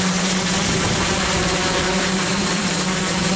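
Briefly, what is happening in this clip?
FPV model aircraft's motors and propellers running steadily, heard from its onboard camera.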